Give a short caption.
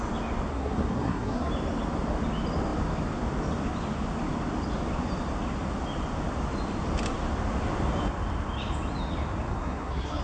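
Scattered songbird chirps and calls over a steady low background rumble.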